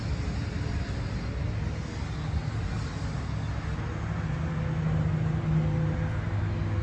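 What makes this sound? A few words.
vehicle engine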